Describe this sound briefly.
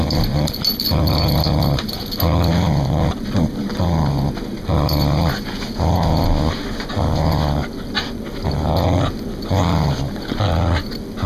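A dog growling in play while tugging on a rope toy.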